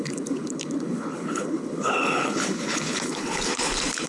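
Wash water being tipped out of a steel bowl of raw pork chunks and shaken from the hand, with light drips, clicks and taps against the bowl over a steady low rush of background noise.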